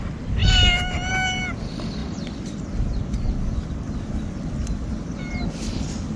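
A tortoiseshell cat meowing: one clear, drawn-out meow lasting about a second, then a short, fainter call about five seconds in.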